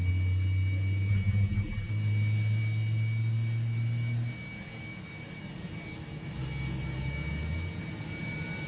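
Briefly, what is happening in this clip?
Su-30MKM's twin AL-31FP turbofan engines running on the ground, a steady high turbine whine over a low hum.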